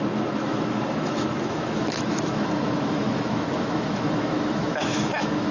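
Steady low city hum, with a few short knocks, two of them close together about four and a half seconds in.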